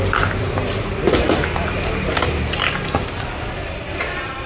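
A few separate clicks and knocks as metal power tools are handled and set down, with a low hum fading out in the first half second.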